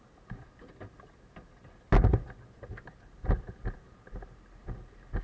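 A firefighter climbing down from a fire engine's cab: a loud thump about one and a half seconds in, then irregular heavy footsteps on gravel.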